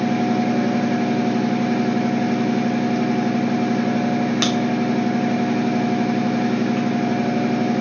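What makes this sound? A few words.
machine hum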